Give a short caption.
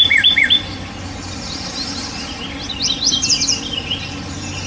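Northern cardinal singing.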